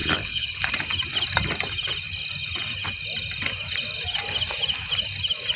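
Crickets chirping in a steady, even rhythm, with soft footsteps crunching on a dirt path.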